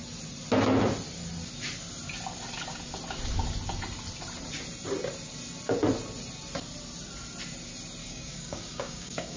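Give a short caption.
Kitchen handling at a glass blender jar: food poured in from a bowl, with scattered knocks and clinks.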